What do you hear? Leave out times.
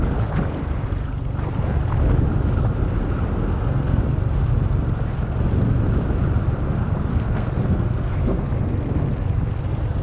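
Motorbike engine running while riding, with wind on the microphone.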